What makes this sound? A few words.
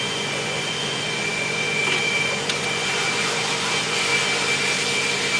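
electric motor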